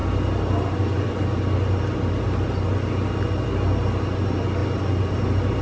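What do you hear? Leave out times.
A steady low hum with a faint constant hiss over it, unchanging throughout, with no distinct knocks or clicks.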